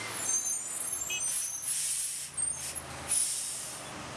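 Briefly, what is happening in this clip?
Diesel engines of heavy trucks, among them a MAN TGS tractor unit, running loudly as the trucks pass close by one after another on a mountain road.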